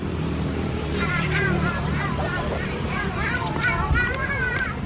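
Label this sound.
children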